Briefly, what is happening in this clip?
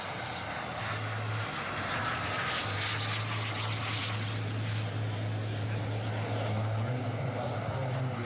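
Turbine engine of a 1/5-scale F-16 RC jet running at takeoff power, its high whine rising as the jet accelerates.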